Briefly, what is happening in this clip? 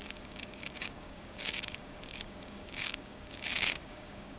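Chinese painting brush stroking and dabbing colour onto paper.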